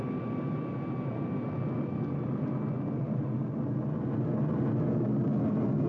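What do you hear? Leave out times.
Four-engine jet airliner's engines at takeoff power.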